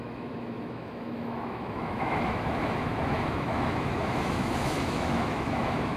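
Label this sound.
bullet train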